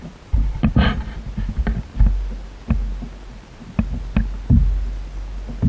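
Irregular knocks and thumps of handling noise, about eight over five seconds and loudest about half a second in, as the camera is moved and repositioned in the skiff.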